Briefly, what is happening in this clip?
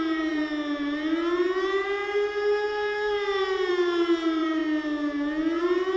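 Motor siren wailing.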